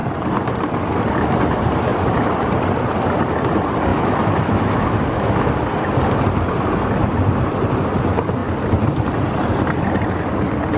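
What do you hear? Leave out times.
A 1/5-scale ride-on miniature train running along its track, heard from a car it is pulling: a steady, continuous rolling and rattling noise of the cars on the rails, with wind on the microphone.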